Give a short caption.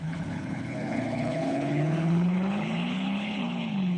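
1969 Chevrolet Camaro SS V8 idling steadily.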